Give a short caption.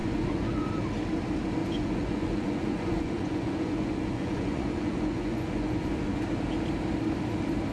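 Steady cabin noise of an Airbus A320-232 heard at a window seat beside the wing: the IAE V2500 turbofan's even hum and rushing airflow during the approach, with no change in engine pitch.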